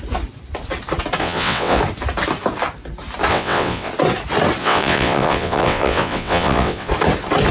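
Kittens' paws pattering and thumping on the fabric floor of a pop-up playpen as they run, pounce and wrestle: an irregular scatter of soft thuds and scuffs, busier and louder in the second half.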